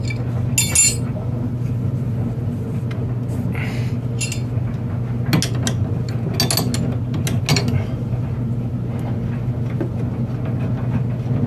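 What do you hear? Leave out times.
Wrenches clinking and clicking on a circulating pump's flange bolts as they are loosened: scattered sharp metal clicks.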